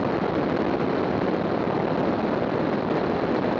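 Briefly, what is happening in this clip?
Aircraft in flight: a steady, loud rush of engine and wind noise on the microphone, unchanging throughout.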